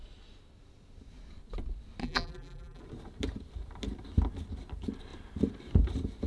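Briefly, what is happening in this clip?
Irregular clicks, knocks and low thumps of handwork as a screw is fitted into the aluminium curtain rail and driven in.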